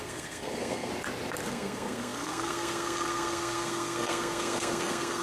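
A-OK AM25 lithium-ion tubular shade motor starting about two seconds in: a faint hum that rises briefly in pitch as it spins up, then holds a steady whine. A couple of faint clicks come just before it.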